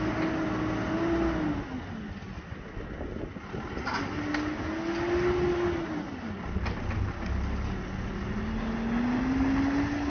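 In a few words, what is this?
backhoe loader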